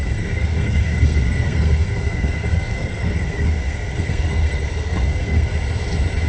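Passenger train running, heard from inside the carriage: a steady low rumble of wheels and carriage, with a thin steady high tone over it.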